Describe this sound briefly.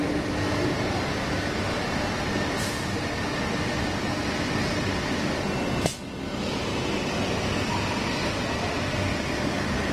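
Steady mechanical noise of an injection molding machine running.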